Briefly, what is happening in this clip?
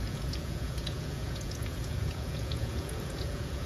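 Sweet potato leaf and tofu fritters deep-frying in hot oil in a pan: a steady sizzle with many small pops and crackles scattered through it.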